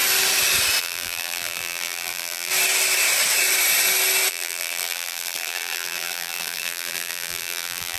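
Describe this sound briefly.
Long-reach electric drywall sander running steadily with a constant motor whine as its spinning round pad is worked over a plastered wall.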